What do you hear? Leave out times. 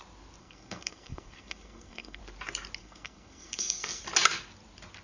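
Close-up chewing and biting of a sushi roll: soft crunches and wet mouth clicks.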